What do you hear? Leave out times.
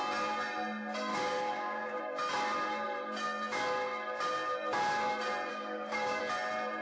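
Three swinging church bells, cast in 1850 and tuned to G♯3, C4 and D♯4, ringing together in a mixed peal heard close up inside the belfry.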